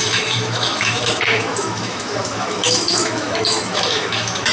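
Fenugreek seeds frying in hot oil in a kadai for tempering: a faint sizzle with a few sharp crackles as the seeds start to splutter.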